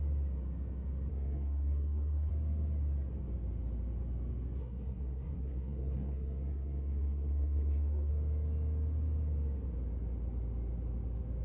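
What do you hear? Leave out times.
Cabin sound of a NefAZ-5299 city bus under way: a loud, steady low engine drone and road noise that swells louder several times, with a faint whine rising and falling in pitch.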